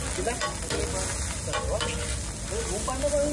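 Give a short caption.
A metal spatula scraping and clacking across a large flat griddle while egg fried rice is stirred and spread, over a steady sizzle of frying. The scrapes come often and at an uneven pace.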